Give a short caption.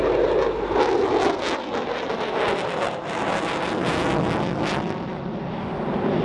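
Jet roar from an F-22 Raptor's two Pratt & Whitney F119 turbofans at high power during a high-G manoeuvring pass, swelling and fading as the jet turns.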